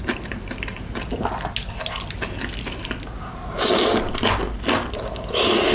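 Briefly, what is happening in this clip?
Close-miked eating sounds: sipping hot clam noodle soup (bajirak kalguksu) broth from a ladle and slurping noodles, with wet chewing between. Several loud slurps stand out.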